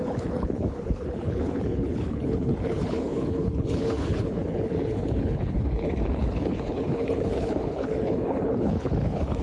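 Wind buffeting the microphone, with the steady drone of a jet ski's engine running across the water beneath it.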